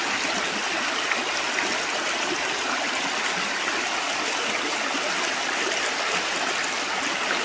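Shallow creek running steadily over a gravel and cobble bed.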